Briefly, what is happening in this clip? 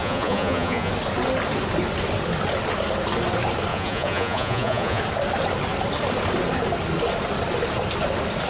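Water trickling and pouring steadily.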